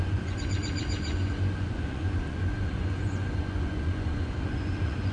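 A steady low hum runs throughout. About half a second in, a bird gives a short, rapid, high-pitched trill, and there are a couple of brief faint chirps later.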